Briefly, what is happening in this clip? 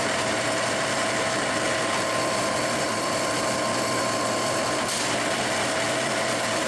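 Metal lathe running in back gear under power feed while a bump-type knurler's two rolls press into a spinning aluminum bar: a loud, steady, noisy gear whine with a constant pitch.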